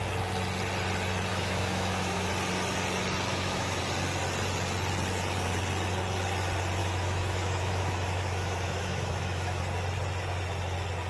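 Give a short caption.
Fiat 640 tractor's four-cylinder diesel engine running hard at a steady pitch while it drags a disc harrow through the soil. The engine is under heavy load, with black smoke pouring from the exhaust stack.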